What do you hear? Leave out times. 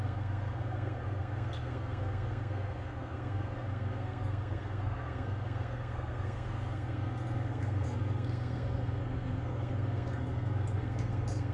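Steady low mechanical hum.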